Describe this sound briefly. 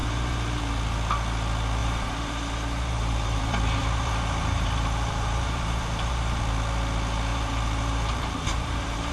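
Case CX60C excavator's diesel engine running steadily while its boom and bucket work the soil.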